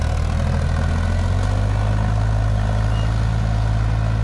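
Sonalika tractor's diesel engine running steadily, its note shifting slightly about one and a half seconds in.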